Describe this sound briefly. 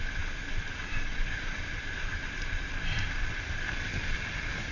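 Mountain bike rolling fast over a dusty dirt singletrack: tyre rumble on the dirt with knocks and rattles from the bike over bumps, a few harder jolts, and wind on the microphone, under a steady high buzz.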